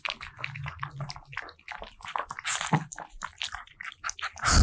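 Golden retriever puppy eating from a stainless steel bowl: a continuous run of quick chewing clicks, with one louder thump near the end.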